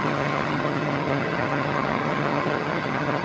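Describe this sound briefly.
Axelson geared-head lathe running, its headstock gears giving a steady mechanical whine.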